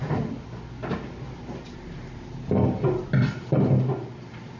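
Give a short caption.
A series of separate knocks and clatters from things handled in a kitchen, like cupboard doors and objects set down on a counter.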